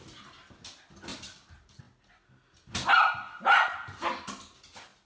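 A young Schnoodle barking: two sharp barks about two and a half seconds in, a weaker third shortly after, with quieter scuffling before.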